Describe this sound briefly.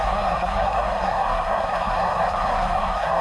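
Blade 350 QX3 quadcopter's electric motors and propellers whirring steadily, heard from the camera on board.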